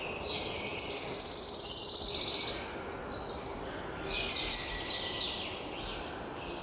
Moscow, Biruliovsky arboretum - Birds in the arboretum
Birds.
Sennh MKH-416 (to the east) -> Marantz PMD-661 -> iZotope RXII (EQ, gain).
5 June, 20:43